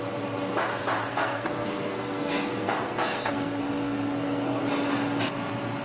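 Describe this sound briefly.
A marking pen scratching as it traces around a card pattern on sheepskin leather, with the stiff card rustling and tapping as it is handled and moved. A steady workshop hum runs underneath.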